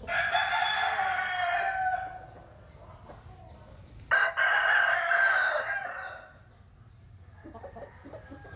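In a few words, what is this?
rooster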